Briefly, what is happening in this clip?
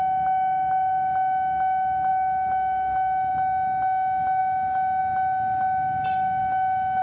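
Road traffic with vehicle engines.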